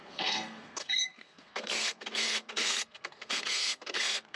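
Cordless impact wrench hammering in short repeated bursts, about two a second, breaking loose the cylinder head bolts. Before it starts there is a clatter and a short metallic clink.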